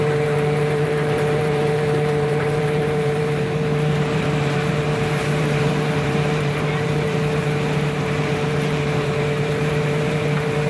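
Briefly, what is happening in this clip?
Threshing machine running steadily with a constant-pitched drone as dry Job's tears stalks are fed into it for threshing.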